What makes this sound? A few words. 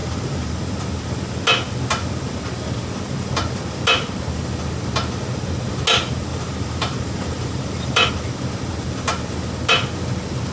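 wood stove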